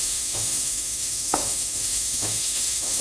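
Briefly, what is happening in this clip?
Julienned capsicum, cabbage and carrot sizzling in hot oil in a deep pan, stirred with a spatula.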